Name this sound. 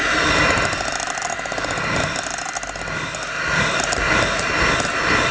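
hand mixer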